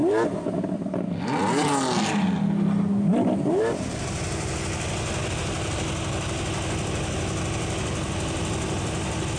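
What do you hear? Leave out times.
Lamborghini Aventador LP700-4's V12 revving and pulling away.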